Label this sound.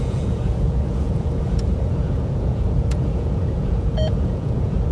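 engine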